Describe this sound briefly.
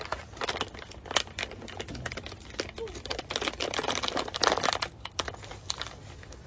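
Irregular crinkling and rustling: a run of quick crackles and rustles that comes and goes.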